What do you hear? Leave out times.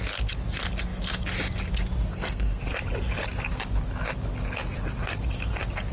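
Mouth chewing and crunching food close to the microphone, with many irregular crisp clicks and wet smacks.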